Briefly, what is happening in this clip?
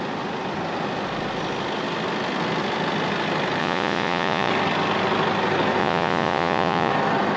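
Street traffic: a vehicle passing.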